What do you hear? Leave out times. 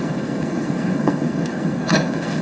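Ice axe picks and crampon points striking into waterfall ice.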